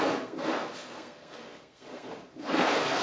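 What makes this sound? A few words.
handling noise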